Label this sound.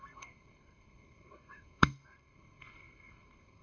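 geese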